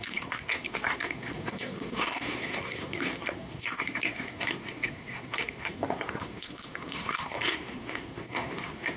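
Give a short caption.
Close-miked biting and chewing of a crisp, flaky mini croissant: a continuous, irregular run of sharp crunches and crackles as the layered pastry breaks up.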